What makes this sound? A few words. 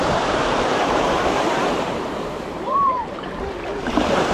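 ocean waves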